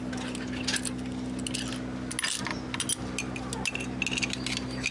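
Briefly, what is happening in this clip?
Metal clinks and scrapes of a T-handle spark plug socket wrench being worked in a car engine's spark plug wells.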